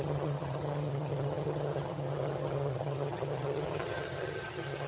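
Tornado roar on the film's soundtrack: a loud, steady, rumbling wind noise. It eases slightly near the end, where faint thin steady tones join it.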